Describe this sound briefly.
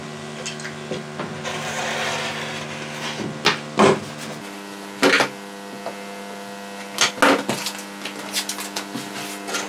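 A blade drawn along a steel ruler through printed card stock on a cutting mat, heard as several short hissing strokes, with sharp knocks and clicks as the metal ruler and paper pieces are set down and moved. A steady electrical hum lies underneath.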